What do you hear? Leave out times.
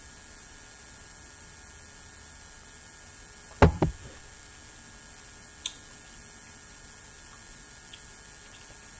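Steady mains hum.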